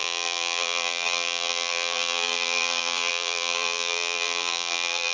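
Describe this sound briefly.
Benchtop drill press boring into a wooden board with a Forstner bit.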